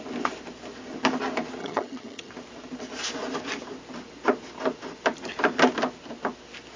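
Light, irregular clicks and taps of small 3D-printed plastic hatch pieces being handled and set into place on a plastic model hull.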